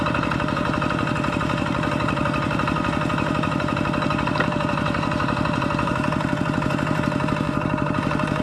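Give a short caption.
Kubota RT120 single-cylinder diesel engine of a walk-behind two-wheel tractor running steadily while the tractor works through a flooded rice paddy.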